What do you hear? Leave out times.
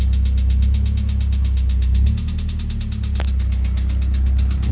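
Nissan 240SX's KA24DE twin-cam four-cylinder idling just after a start.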